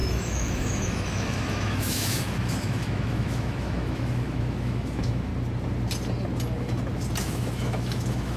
Montreal: Ave du Parc: Beaubien to Bernard (bus) - Ave du Parc: Beaubien to Bernard (bus)
equipment used: zoom h2
I sat on a bus that squeaked like crazy.